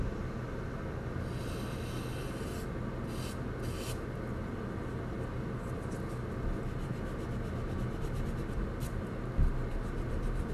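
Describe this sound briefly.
Charcoal scratching and rubbing across paper taped to a wall in quick drawing strokes.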